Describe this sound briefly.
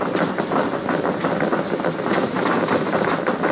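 Subway train running at speed: a steady rumble of steel wheels on the rails with a constant patter of small clicks. A few sharper high clicks sound now and then.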